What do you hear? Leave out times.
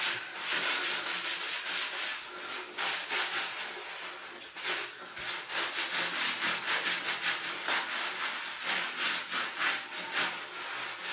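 Mesh bath sponge scrubbing soapy skin in quick, repeated rubbing strokes.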